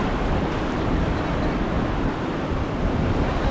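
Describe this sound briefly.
Sea surf breaking and washing up a sandy shore, with wind buffeting the microphone in a heavy low rumble.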